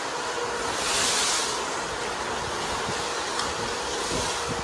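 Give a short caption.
Wind rushing over the microphone on a cruise ship's open deck, over the wash of choppy sea below.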